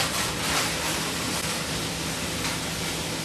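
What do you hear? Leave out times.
A saucepan boiling over on a smooth-top electric stove: a steady hiss of bubbling and of spilled liquid sizzling on the hot cooktop.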